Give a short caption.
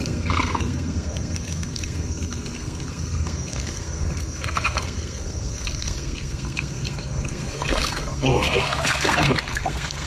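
Shallow floodwater sloshing and splashing as a gill net with fish in it is handled and pulled through it, with scattered knocks.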